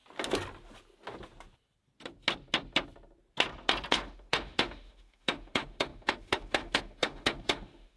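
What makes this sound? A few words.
mallet on bamboo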